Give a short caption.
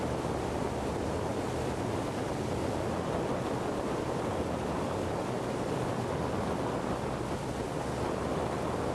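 Ski boat's engine running steadily at towing speed, a low hum under the constant rush of water spray and wind.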